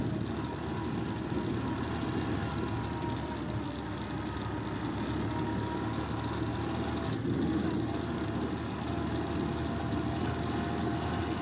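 Honda motorcycle engine running steadily while riding along a rough dirt road, with a constant engine drone and road noise.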